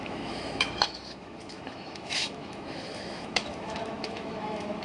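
Metal dishes clinking: a sharp knock at the start, two more about a second in and one later, as a steel bowl of curd is handled over a plate of rice. A short hiss comes in between.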